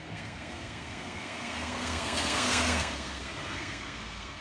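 A car passing on the wet road: its tyre hiss swells to a peak about two and a half seconds in, then fades away.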